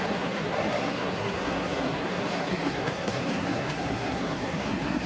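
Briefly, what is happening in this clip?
Railroad cars rolling past at close range: a steady rumble of steel wheels on rail.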